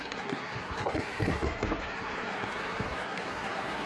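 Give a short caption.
Heavy rain falling steadily.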